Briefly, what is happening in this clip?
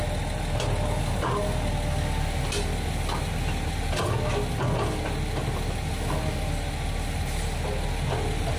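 Sany SY215C excavator's diesel engine running steadily as the excavator digs wet earth, with sharp metal clanks from the bucket and its linkage several times and a thin whine that comes and goes.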